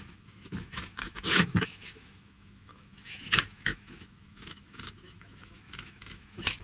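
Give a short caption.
Plywood being handled and marked out, with scattered taps and clicks.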